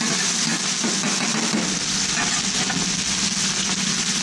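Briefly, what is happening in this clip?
Chorizo, beans and cubed bacon sizzling steadily on a hot Blackstone steel griddle, with a metal spatula scraping and ticking on the cooktop as the food is turned.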